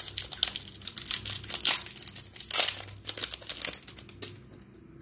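Foil Pokémon booster pack wrapper being torn open and crinkled in the hands: a dense run of sharp crackles, loudest about one and a half and two and a half seconds in, dying away shortly before the end.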